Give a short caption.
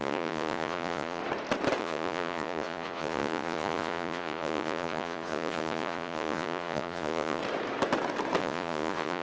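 Fireworks display going off.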